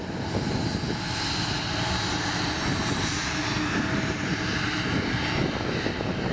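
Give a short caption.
Regional jets' rear-mounted turbofan engines running at taxi power close by: a loud, steady rush of jet noise, with a thin, steady whining tone through much of it.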